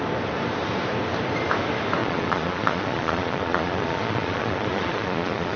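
Table tennis ball bounced by hand before a serve: six light, evenly spaced ticks, about two and a half a second, that stop a little under three and a half seconds in, leaving near silence.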